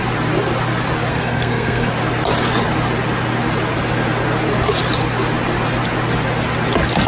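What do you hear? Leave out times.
Slotted spoon stirring elbow macaroni through a runny cheese sauce in a bowl: scattered wet squelches and clicks of the spoon against the bowl.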